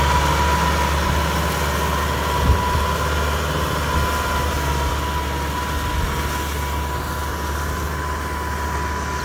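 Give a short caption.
Kubota M6240 tractor's diesel engine running steadily under load while pulling a disc plough.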